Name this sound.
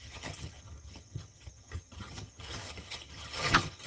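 paper towel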